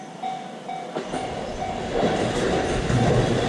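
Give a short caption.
A Tobu Tojo Line electric commuter train rumbling past at a level crossing, its wheels clacking over the rail joints.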